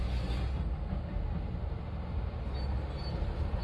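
Crawler bulldozer's diesel engine running steadily under load as it pushes a mound of earth and rubble, with a low rumble and mechanical clatter.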